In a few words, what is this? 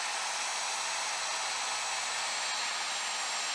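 circular saw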